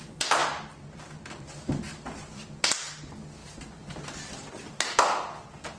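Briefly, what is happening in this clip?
Sharp hand slaps and claps of two people working through a secret handshake.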